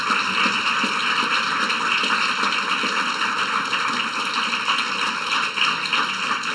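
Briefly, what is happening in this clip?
Audience applauding.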